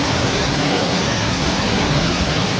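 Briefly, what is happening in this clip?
Heavy surf breaking on a rocky shore: a steady rush of waves and churning water.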